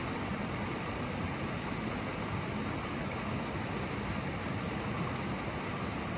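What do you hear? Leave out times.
Small waterfalls pouring between boulders into a rocky river pool: a steady, even rush of falling and splashing water.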